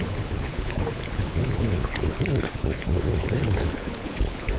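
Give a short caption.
Underwater ambience picked up by a submerged camera: a low, uneven rumble of moving water with scattered faint clicks.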